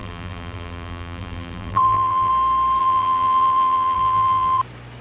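NOAA Weather Radio 1050 Hz warning alarm tone: a single steady high beep, about three seconds long, coming in about two seconds in and cutting off sharply. It is the alert that precedes a watch or warning broadcast. Before it there is only the radio's steady low hum.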